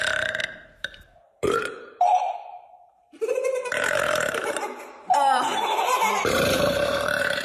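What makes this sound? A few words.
burp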